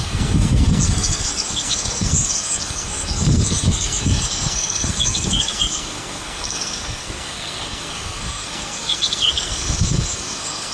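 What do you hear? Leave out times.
Outdoor ambience with small birds chirping and singing throughout.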